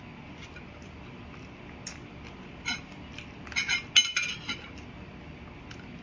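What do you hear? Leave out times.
Cutlery clinking against a plate during a meal: scattered sharp clinks.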